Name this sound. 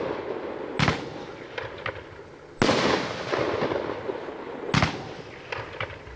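fireworks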